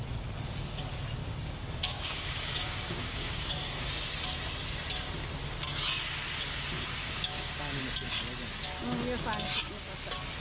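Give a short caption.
Food sizzling in hot oil in a pot, stirred, with scattered clicks from the spoon against the pot.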